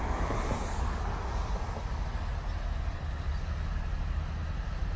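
Freight train passing at a distance, hauled by two diesel locomotives: a steady low rumble of engines and rolling cars.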